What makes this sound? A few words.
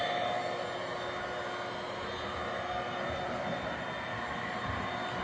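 vacuum cleaner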